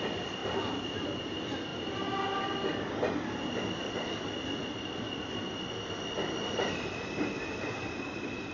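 New York City Subway train running past through an underground station, its wheels giving a steady high squeal that shifts pitch a couple of times. There are a few sharp clacks from the wheels over rail joints, over a continuous rumble.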